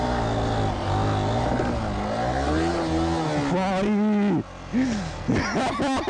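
Yamaha R15 V3's single-cylinder engine revving hard as the bike accelerates up a dirt ramp for a jump. The pitch rises and falls under throttle, climbs and cuts off abruptly about four and a half seconds in, and is followed by several short, sharp throttle bursts.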